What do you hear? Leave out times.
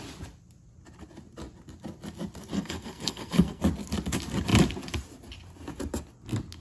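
Packing tape on a cardboard box being slit open with a metal tool drawn along the seam: scratchy scraping and tearing strokes mixed with small knocks against the cardboard.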